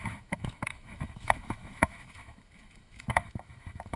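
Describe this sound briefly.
Clicks and knocks of fly-rod and fly-line handling in a kayak.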